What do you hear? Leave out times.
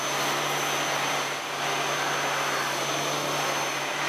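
Fire truck engines running at a steady, loud drone.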